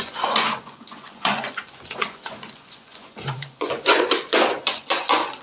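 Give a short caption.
Irregular clicks, knocks and rustling, like small objects being handled.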